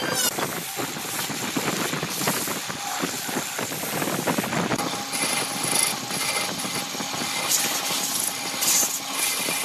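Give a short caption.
Wood lathe spinning a piece of aged grapefruit wood, with a turning tool cutting and scraping at the vase's neck and, in between, sandpaper held against the spinning body: a steady hissing whir.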